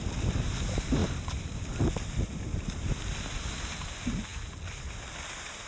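Wind buffeting a moving skier's camera microphone as a gusty low rumble, over a steady hiss of skis sliding on snow; both die down near the end.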